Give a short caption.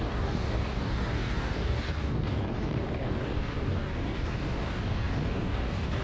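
BMW F900XR motorcycle's parallel-twin engine running, its note rising and falling now and then, under a steady wind rush on the microphone.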